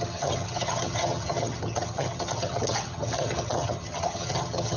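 Wooden spoon stirring a thick melted chocolate, sugar and butter mixture in a glass bowl, with irregular small scrapes and knocks against the bowl's sides, over a steady low hum.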